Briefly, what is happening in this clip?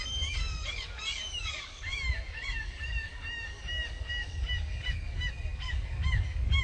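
Many birds calling together.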